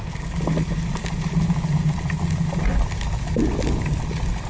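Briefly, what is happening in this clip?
Sound recorded underwater by a camera.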